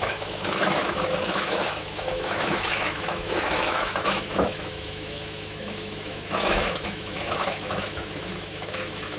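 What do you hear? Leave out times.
Chicken pieces frying in a pan with a steady sizzle, with scattered clinks and clatter of utensils and dishes.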